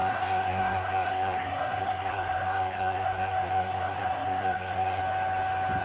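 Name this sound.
electrical hum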